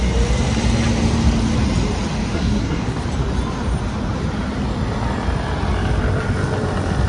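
Street traffic: cars driving past, with engine and tyre noise over a steady low rumble.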